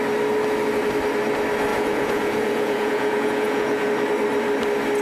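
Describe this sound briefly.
Steady machinery drone of a large car ferry heard from its open upper deck: a constant hum with one strong mid-pitched tone over a low rushing noise, as the ship manoeuvres slowly to dock.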